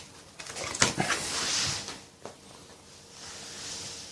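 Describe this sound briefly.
Plastic sleeve pages of a trading-card binder rustling as a page is turned, with a few small clicks and two soft swells of crinkling.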